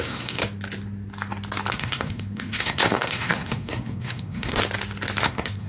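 Foil wrapper of a Duel Masters trading-card booster pack crinkling and tearing as it is pulled open by hand, in irregular crackles, loudest right at the start.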